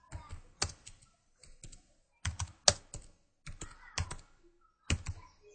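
Typing on a computer keyboard: about fifteen irregular keystrokes, some in quick pairs, as a short phrase is typed.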